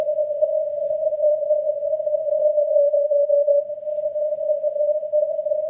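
Amateur radio receiver audio on the 160-metre band in CW mode, heard through a narrow filter: a steady hiss pitched around 600 Hz, wavering slightly in strength. This is band noise in the CW passband, with any weak Morse signal buried in it.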